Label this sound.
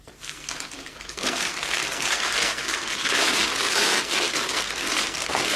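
paper bag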